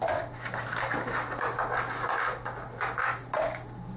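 Small cardboard wargame counters clicking and tapping against each other and the game board as a stack is handled: an irregular string of sharp, light clicks, with the loudest few bunched in the second half.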